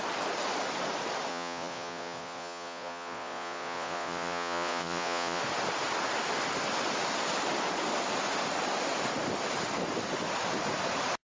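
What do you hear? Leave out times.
Small lake waves washing through floating slush and ice chunks at the shoreline, a steady wash with wind on the microphone.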